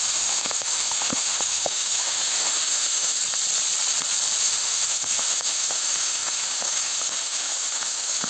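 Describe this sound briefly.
Trout pieces frying on a hot iron sac griddle: a loud, steady sizzle and hiss, with a few sharp crackling pops scattered through it.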